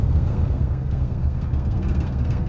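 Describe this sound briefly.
Tourist river boat's engine running with a steady low rumble, heard on board.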